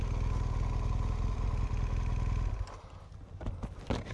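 BMW R 1200 GS boxer-twin engine running steadily at low speed on a rough track. The engine sound stops abruptly about three seconds in, leaving a couple of sharp knocks near the end.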